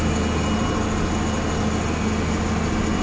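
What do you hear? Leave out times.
Tractor engine running steadily, heard from inside the cab.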